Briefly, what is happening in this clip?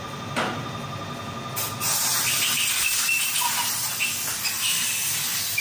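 A low steady hum with a single click.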